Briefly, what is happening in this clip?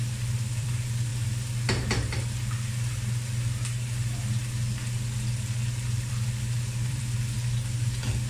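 Sliced onions and tomatoes sizzling in oil in a nonstick wok, over a steady low hum.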